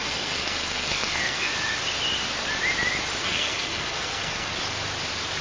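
Outdoor ambience: a steady hiss of background noise with a few faint bird chirps in the first half.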